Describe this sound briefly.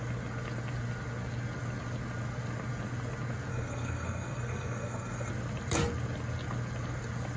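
Steady low hum over a pot of chhana balls boiling in sugar syrup on a gas stove.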